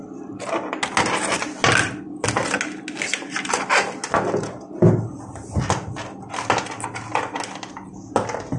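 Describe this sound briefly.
Hands handling an earphone box and its plastic packaging: crinkling and rustling with many quick clicks and taps.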